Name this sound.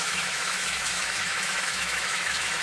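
frying pan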